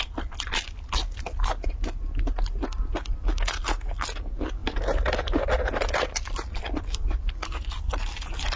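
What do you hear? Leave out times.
Crispy fried fast food being bitten and chewed, a steady run of irregular crunches.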